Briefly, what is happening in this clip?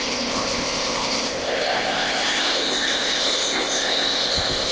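Electric rotary carving tool with a burr bit running at a steady whine while carving wood. The sound shifts abruptly several times.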